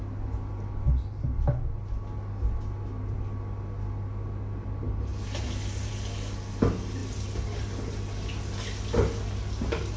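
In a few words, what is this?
water tap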